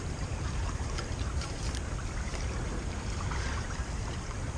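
Wind rumbling on the microphone over the rushing hiss of a small creek, with a few light crackles of dry stems and leaves as someone steps through brush.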